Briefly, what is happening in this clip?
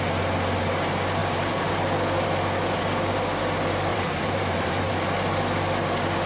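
Small air-cooled single-cylinder engine, run on a bench without its cooling fan and shroud, catches at once and keeps running steadily. It is a heat run to see whether the engine can go without the fan.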